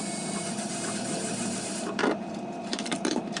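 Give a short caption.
Small clicks and taps of 3D-printed PLA parts and small machine screws being handled and fastened.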